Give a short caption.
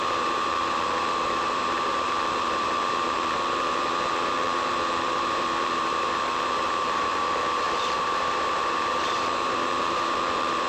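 Electric motor and propeller of a model plane running steadily at low throttle: a continuous, unchanging whine with a hiss over it. The motor draws only about 2.5 amps while the plane climbs in a thermal.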